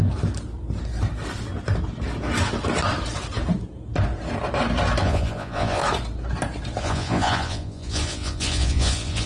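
Handling of product packaging: cardboard tray flaps being opened and a clear plastic bag around the trimmer crinkling as it is lifted out, with scattered sharp crackles and taps.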